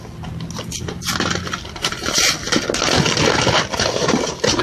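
Plastic toy packaging crinkling and tearing as it is worked open by hand. It starts faint about a second in and grows busier and louder.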